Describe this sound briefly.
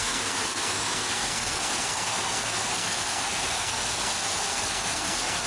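Small waterfall cascading down a rock face into a pool: a steady, unbroken rush of falling and splashing water.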